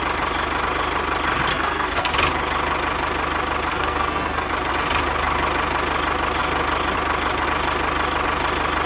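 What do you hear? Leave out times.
Tractor engine idling steadily, with a few faint clicks.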